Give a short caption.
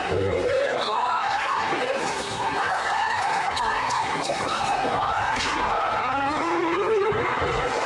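Basketball game sound: a basketball bouncing on a court amid shouting players and spectators.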